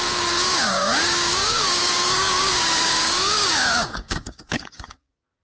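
FPV quadcopter's brushless motors whining loudly, the pitch rising and falling with the throttle. Near the end the whine breaks up into a rapid clatter of knocks and stops, the quad hitting something and going down; a short burst of noise follows about a second later.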